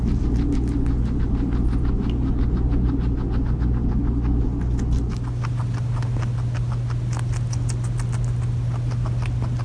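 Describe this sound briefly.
Guinea pig chewing leafy greens and a chunk of cucumber.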